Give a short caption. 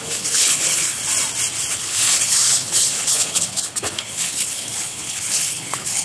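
Rubbing and rustling handling noise from a handheld phone being moved around, coming in waves of hiss with a few soft clicks.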